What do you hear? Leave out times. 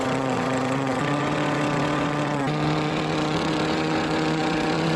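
Small top-handle gas chainsaw running and cutting into wood, its engine pitch rising as it revs up into the cut and dropping back several times. There are a few abrupt changes in pitch.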